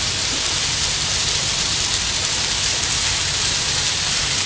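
Chicken and vegetables frying on a hot Blackstone flat-top griddle: a steady sizzling hiss, with the vegetables steaming under a basting dome.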